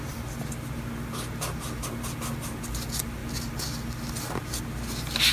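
Felt-tip marker drawing on paper resting on a laptop: faint, short scratchy strokes and taps of the tip, with a louder stroke near the end.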